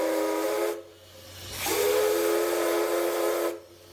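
C11 207 steam locomotive's steam whistle blowing. One blast ends about a second in, then a second long blast starts a little under two seconds in and lasts about two seconds. Each blast sounds several steady tones together over a loud hiss of steam.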